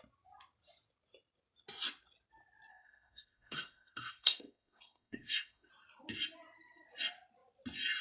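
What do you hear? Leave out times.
A metal fork clinking and scraping on a ceramic plate as chowmein noodles are scooped up, with close chewing in between.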